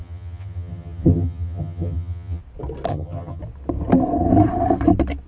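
Handling noise of a crossbow with a camera mounted on it being lifted and moved about: a sharp knock about a second in, then a run of bumps, rubs and a brief scrape from about three to five seconds in.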